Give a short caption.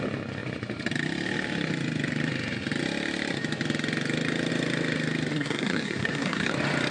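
Quad bike (ATV) engine running and revving, its pitch rising and falling as the throttle is worked.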